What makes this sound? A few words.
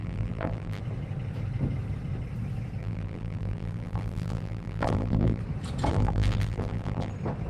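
idling engine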